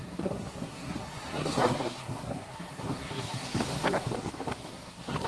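Running noise of a passenger train coach heard at an open window: a steady low rumble of wheels on the track, with wind gusting over the microphone in uneven surges.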